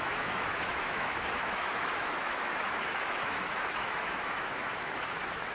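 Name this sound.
applause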